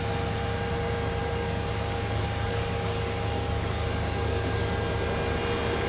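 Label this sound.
asphalt paver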